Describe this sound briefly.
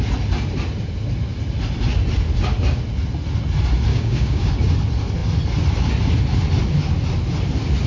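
Container freight train wagons rolling steadily past: a continuous low rumble of steel wheels on rail, with rapid irregular clicks and clatter from the wheelsets and couplings.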